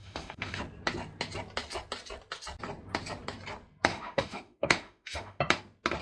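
Metal spoon stirring thick cake batter with grated carrot and dates in a bowl: a quick run of scraping strokes, two to three a second, becoming sparser and sharper in the last few seconds.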